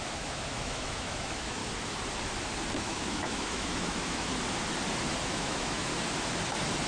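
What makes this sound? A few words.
waterfall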